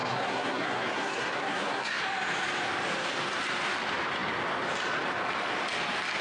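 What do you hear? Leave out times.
Ice hockey play: a steady din of skates on the ice and rink noise, with sharp clacks from sticks and puck several times.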